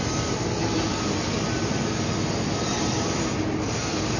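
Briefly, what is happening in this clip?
Container truck pulling a trailer loaded with two 20-foot shipping containers, rolling slowly past, its engine running and the trailer rumbling and rattling.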